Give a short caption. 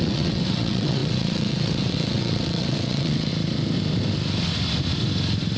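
Motorcycle engine running steadily while riding, heard from on the bike, with wind and road noise.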